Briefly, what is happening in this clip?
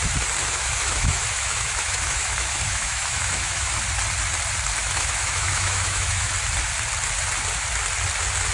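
A steady, even hiss like rain or running water.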